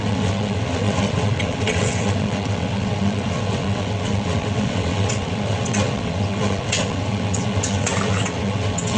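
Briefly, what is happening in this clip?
A steady low mechanical hum, like a fan or a running appliance, runs throughout. Scattered light clinks and scrapes of a fork and spoon against a stainless-steel pot sound over it.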